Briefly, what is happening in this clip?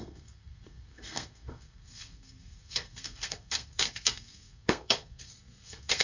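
A deck of tarot cards shuffled by hand.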